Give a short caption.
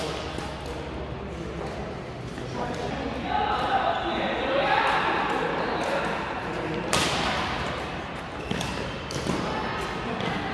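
Badminton rackets striking a shuttlecock during a doubles rally, sharp hits at irregular intervals echoing in a large sports hall, with voices in the background.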